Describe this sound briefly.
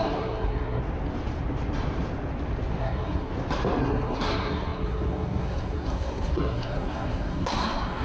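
Tennis balls struck by rackets and bouncing on an indoor court during a doubles rally: a string of sharp pops at irregular intervals.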